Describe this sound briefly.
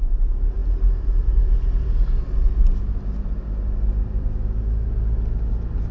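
Pickup truck (Chevrolet Colorado ZR2 Bison) driving over a rough dirt road: a heavy, uneven low rumble of tyres and suspension.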